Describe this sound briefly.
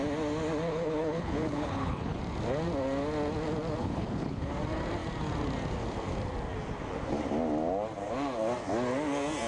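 KTM 250SX two-stroke motocross bike racing, its single-cylinder engine revving up and down in quick rising and falling surges as the throttle is opened and closed, over wind rushing past the helmet-mounted camera.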